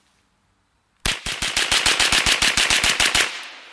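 A Sterling 9mm carbine firing a fast, even string of about twenty shots, roughly ten a second. The string starts about a second in, lasts just over two seconds, and its echo dies away after the last shot.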